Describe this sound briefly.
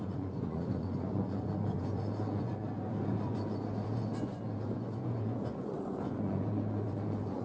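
1904 open-sided electric tramcar running on its rails.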